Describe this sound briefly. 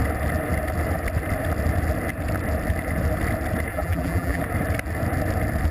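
Steady rush of wind buffeting a bicycle-mounted GoPro camera's microphone, with road noise, as the bike coasts fast downhill on pavement.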